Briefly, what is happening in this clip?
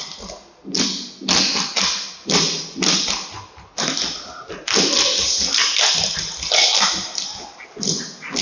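Saman dance body percussion: a row of kneeling dancers clapping their hands and slapping their chests in tight unison, in rhythmic phrases separated by brief pauses.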